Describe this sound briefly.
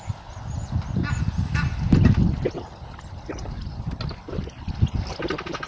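Gusts of wind buffeting the microphone in irregular bursts.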